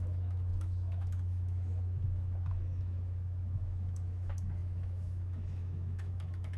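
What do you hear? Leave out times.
A steady low hum with faint, irregular clicks of a computer keyboard being typed on.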